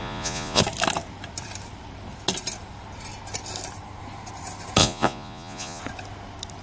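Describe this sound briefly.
Axe chopping firewood.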